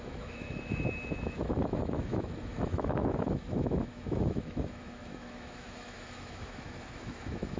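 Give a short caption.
Heavy diesel engine of a Hitachi Zaxis 650 LC excavator running steadily as it digs gravel.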